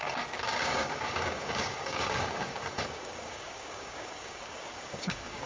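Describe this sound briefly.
Steady rush of a creek.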